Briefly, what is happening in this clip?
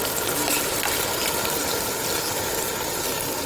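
Onions, garlic, ginger and chopped tomatoes sizzling in hot oil in a cast-iron kadhai over a wood fire, stirred with a steel ladle.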